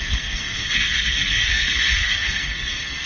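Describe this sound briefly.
Skis sliding and scraping over groomed snow.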